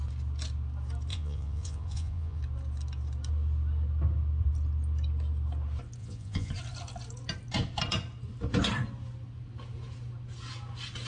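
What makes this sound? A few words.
simmering pot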